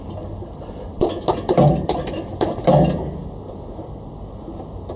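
Several sharp metal-on-metal clinks and knocks, two of them ringing briefly, in a cluster from about one and a half to three seconds in: a steel ARP head stud being fed down through the cylinder head and the multi-layer head gasket into the B18C4 block.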